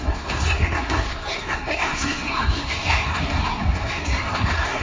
豐年公園, Beitou, Taipei City - Community party
Community party, Sony PCM D50 + Soundman OKM II